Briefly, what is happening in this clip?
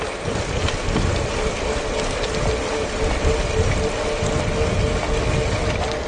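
Wind buffeting the microphone of a camera riding along on a moving bicycle, with steady road and tyre rumble and a faint hum underneath.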